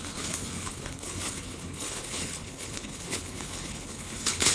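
Gold metallic foil gift wrap crinkling and rustling as hands unwrap a parcel. A couple of sharper, louder crackles come near the end.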